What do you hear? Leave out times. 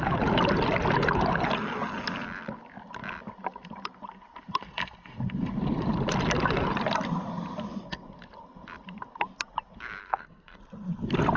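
Scuba diver breathing through a regulator underwater.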